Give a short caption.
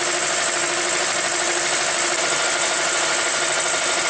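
Eaton 10 hp single-phase piston air compressor running steadily under load as it fills its 80-gallon tank.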